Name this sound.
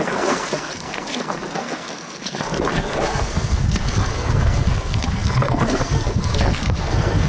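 kayak paddle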